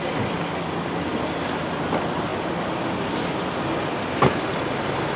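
Street traffic noise: a steady hiss of passing vehicles, with a low engine hum in the first half and a single sharp click about three-quarters of the way through.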